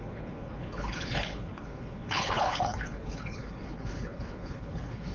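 Water splashing and dripping in a basin as a soot-blackened metal pot is dipped in baking-soda water and rubbed clean by hand, with a louder splash about two seconds in.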